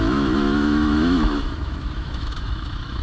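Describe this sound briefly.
A KTM SX-F four-stroke motocross bike's engine revving up and dropping back again and again as it is accelerated through the gears and rolled off for turns, heard close up from on the bike.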